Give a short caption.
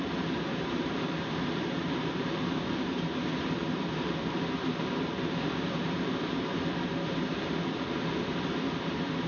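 Steady, unchanging mechanical hum of an empty shelter kennel room, with no barking or other animal sounds.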